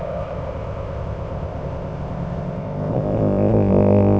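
BMW R nineT's 1170 cc boxer twin running on the move: its note drops as the throttle is eased, then rises and gets louder as the bike accelerates from about two and a half seconds in, easing off again near the end.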